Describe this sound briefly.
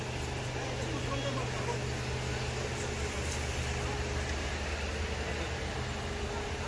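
Busy street ambience: people talking and chattering over a steady low hum of engines and traffic.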